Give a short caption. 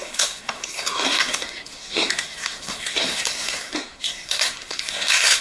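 Young macaques biting into and chewing crisp white wafers: an irregular run of sharp crunches and crackles.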